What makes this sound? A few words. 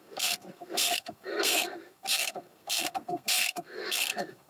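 ratchet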